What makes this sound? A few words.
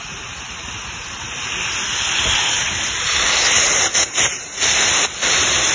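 hose spray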